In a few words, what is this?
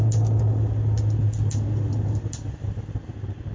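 combination lock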